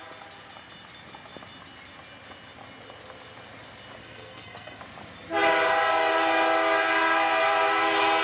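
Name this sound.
train horn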